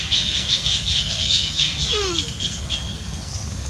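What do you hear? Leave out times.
Outdoor wildlife chorus.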